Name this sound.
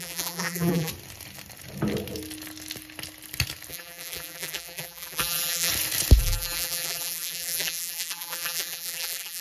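frying egg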